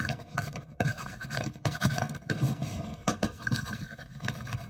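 A knife cutting food on a cutting board: irregular taps and scrapes, several a second.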